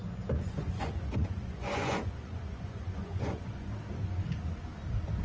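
A hand sanding block being handled against a car's filled rear body panel: scattered light knocks, with one brief rubbing stroke about two seconds in.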